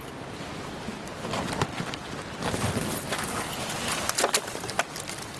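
Dry driftwood sticks clattering and cracking onto a rock floor as a backpack-load of firewood is tipped out: a run of sharp knocks and snaps through the middle, and another knock near the end.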